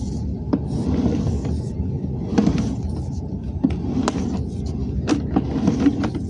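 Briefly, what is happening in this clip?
Push-rod sewer inspection camera cable being pulled back through a PVC drain line: a steady low rumble with irregular sharp clicks and scrapes.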